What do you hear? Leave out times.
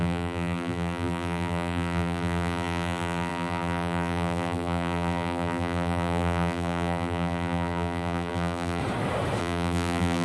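Diesel-electric locomotive running as it shunts a train of ballast hopper wagons.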